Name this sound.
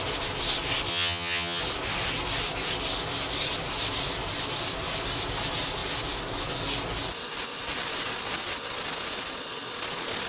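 sandpaper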